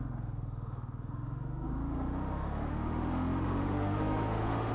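Royal Enfield Classic 350's single-cylinder engine accelerating hard in first gear, its pitch rising steadily as it revs out toward the top of the gear.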